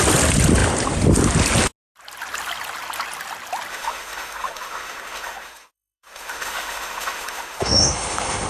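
Wind buffeting the microphone over choppy open water. The sound cuts out abruptly about one and a half seconds in, comes back much quieter, cuts out again briefly, and returns louder near the end with a few short high bird chirps.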